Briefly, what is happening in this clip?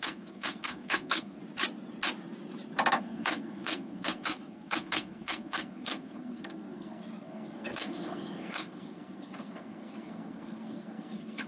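Nail gun firing nails into pine slats: dozens of sharp clacks, some single and some in quick runs of several shots.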